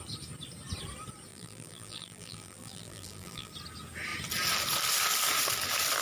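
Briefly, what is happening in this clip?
Hands working a fishing rig close to the microphone, attaching a float and sinker to the line.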